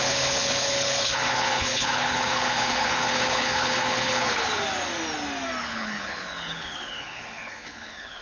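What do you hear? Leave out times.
Electrolux Cyclonic Lite bagless upright vacuum cleaner running, with a steady motor whine and rushing air, while its suction is tested by hand at the hose.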